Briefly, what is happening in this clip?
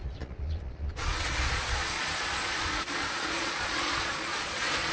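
Einhell GE-CH 1846 Li cordless hedge trimmer running while cutting a hedge, in three runs.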